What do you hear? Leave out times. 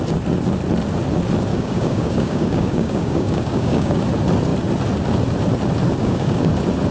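Cotton balls driven by 138 small DC motors knocking against the insides of cardboard boxes, so many at once that the knocks merge into one dense, steady mass of sound, mostly low in pitch.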